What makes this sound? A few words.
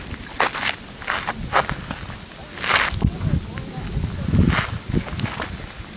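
footsteps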